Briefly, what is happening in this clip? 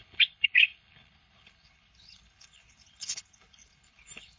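Small songbird calling.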